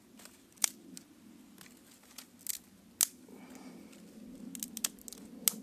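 Small dry twigs snapped by hand for fire kindling: several sharp snaps a second or two apart, with rustling of sticks between them.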